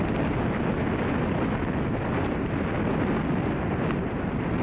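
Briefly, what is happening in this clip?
Loud, steady rush of wind buffeting a helmet-mounted camera's microphone as a skier descends, mixed with skis running over choppy snow.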